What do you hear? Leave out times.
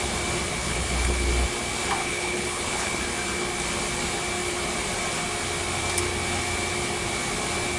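Steady mechanical whir of a running motor, with a constant high whine and a lower hum.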